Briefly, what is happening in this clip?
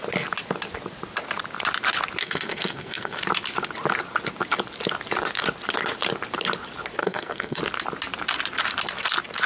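A cat crunching and chewing dry kibble, with many small sharp crunches in quick, irregular succession.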